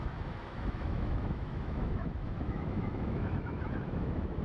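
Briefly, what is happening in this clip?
Wind buffeting a GoPro action camera's microphone as it moves along a road, with road noise underneath.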